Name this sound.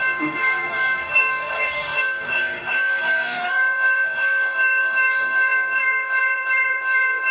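crossing bell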